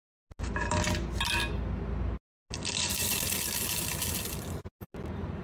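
Dry ingredients going into a ceramic-coated saucepan. First come two sharp clinks as pieces of dried pomegranate peel drop into the pan, then a dense crackly patter as dried green tea leaves are poured in, and near the end a quieter, steady pour of ground coffee.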